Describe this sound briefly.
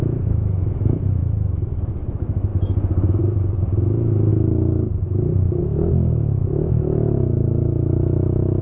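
Yamaha R15 V4's single-cylinder engine running through an aftermarket exhaust while riding, heard from the saddle.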